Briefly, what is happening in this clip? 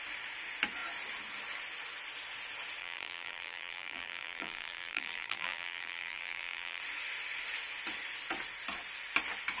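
Shredded roast chicken sizzling in a frying pan while a spatula stirs it, with a steady frying hiss and irregular sharp clicks and scrapes of the spatula against the pan.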